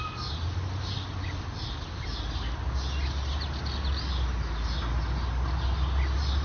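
Birds chirping outdoors, short high calls repeating about twice a second, over a steady low rumble that grows stronger about half a second in.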